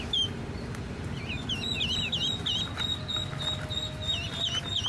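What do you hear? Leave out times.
Pekin ducklings peeping: runs of short, high-pitched peeps.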